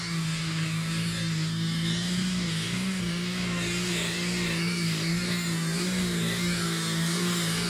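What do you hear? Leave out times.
Hot farm class pulling tractor's engine held at full throttle while pulling the weight-transfer sled down the track: a loud, steady high-revving drone with slight wavers.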